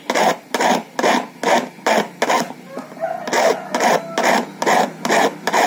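Small hand file rasping back and forth on a metal key blank, cutting a new key by hand, at about two strokes a second with a short break near the middle.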